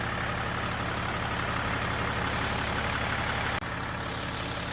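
Scania P93 truck's nine-litre straight-six diesel engine idling steadily, heard close to the chassis. A brief, faint high hiss comes about halfway through.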